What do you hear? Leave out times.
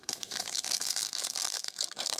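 Plastic wrap and foil-wrapped card packs crinkling and rustling in irregular bursts as a box of baseball cards is opened and its jumbo packs are taken out and stacked, with a few small knocks of packs set down on the table.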